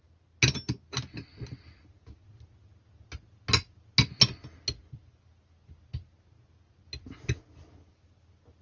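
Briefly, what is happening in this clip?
Metal tools and parts clinking and knocking at irregular intervals, with short rings after some strikes, over a faint steady low hum.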